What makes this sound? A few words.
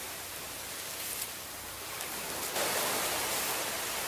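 ocean waves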